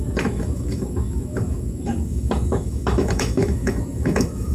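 Light clicks and taps of metal parts as a round steel drum is fitted by hand onto the motorcycle engine's crankshaft, scattered with a cluster in the second half.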